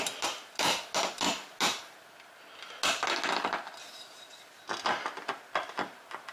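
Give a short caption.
Small metal parts clicking and scraping in irregular clusters as a part is fitted onto the threaded rod of a painted steel Doepke Heiliner toy's frame.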